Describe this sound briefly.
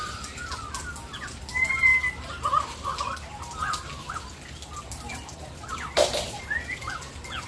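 Australian magpies carolling: bursts of warbling, fluting phrases with quieter gaps between.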